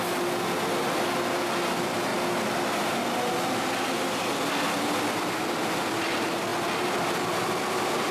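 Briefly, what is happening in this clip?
MTR metro train (an M-Train electric multiple unit) running through the station without stopping: steady loud wheel-and-rail noise with a traction-motor whine that glides up in pitch.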